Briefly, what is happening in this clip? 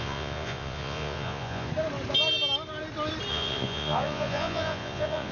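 Busy street traffic: engines running with vehicle horns honking on and off, and people's voices nearby.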